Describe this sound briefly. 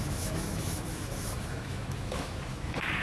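A few sharp clicks that ring briefly in a large hall.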